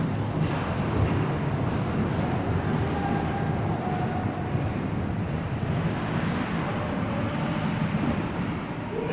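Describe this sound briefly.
Ice hockey rink ambience during play.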